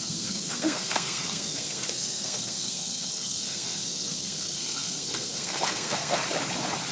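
Dogs wading and splashing in a shallow creek, with a few short splashes about half a second in that grow busier near the end, over a steady hiss of outdoor ambience.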